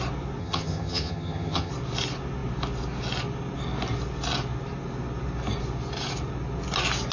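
Kitchen knife slicing through a sausage and knocking on a wooden cutting board: irregular soft chops about a second apart, with two sharper clicks near the end.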